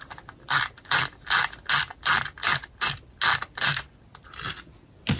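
Small hand ratchet clicking in short, even strokes, about two or three a second, backing out the screws that hold the alternator's housing together. A dull thump near the end.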